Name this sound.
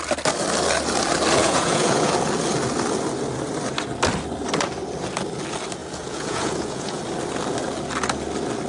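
skateboard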